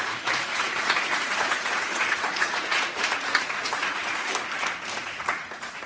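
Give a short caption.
Audience applauding.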